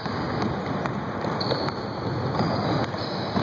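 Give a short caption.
Basketball game: a ball bouncing on a gym floor and players' footsteps, heard as a few sharp knocks over a steady noisy background.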